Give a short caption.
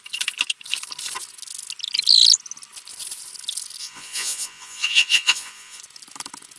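Scattered small clicks, taps and light rustles of hands handling a laptop LCD panel and tools on a silicone work mat.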